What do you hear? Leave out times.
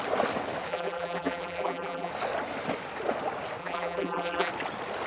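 Shallow creek water running with a steady hiss.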